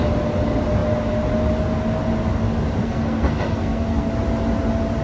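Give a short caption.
Cab-area sound of a Chichibu Railway express electric train under way.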